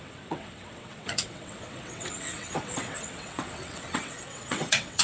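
A series of sharp knocks and clicks at irregular intervals, about one a second and bunching toward the end, over a steady background hum.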